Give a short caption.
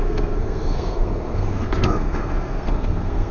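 California Zephyr passenger train rolling along the track, heard from inside the car: a steady low rumble with a steady hum and scattered sharp clicks and creaks.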